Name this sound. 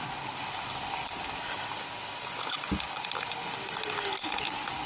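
screwdriver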